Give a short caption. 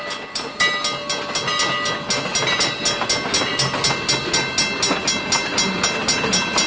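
Steam whistle of C&NW 4-6-0 steam locomotive #1385 blowing a chord of several notes in the grade-crossing pattern, long, long, short, long, over the steady rhythmic running of the train.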